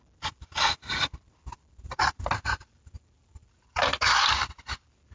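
Cardboard-and-plastic blister-pack cards handled and slid on a wooden table: a run of short scrapes and rustles, then a louder rustle about three and a half seconds in.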